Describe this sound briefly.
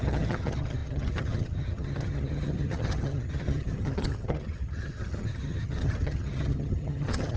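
Mountain bike ridden fast down a rough, rooty downhill trail: wind buffeting the microphone over the rumble of tyres on dirt. Frequent clatters and knocks come from the bike going over roots and small jumps.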